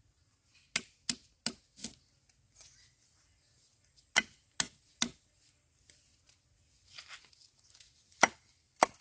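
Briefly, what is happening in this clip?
Knife chopping lemongrass stalks on a thick wooden chopping block.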